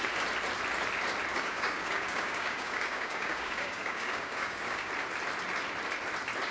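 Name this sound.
applause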